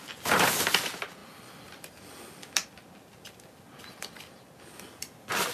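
Handling noises from a plastic F-14 Tomcat Transformers figure being twisted into shape: small plastic clicks, one sharper click near the middle, and two short bursts of rustling noise, one about half a second in and one near the end.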